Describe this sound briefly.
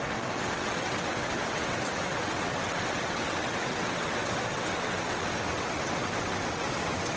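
Heavy monsoon downpour, rain falling in a steady, even hiss.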